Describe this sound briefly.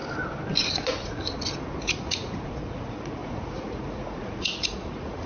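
Small spring-loaded thread snips clipping sewing thread.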